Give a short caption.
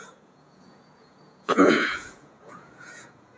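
A man grunting and exhaling forcefully through a set of slow press reps.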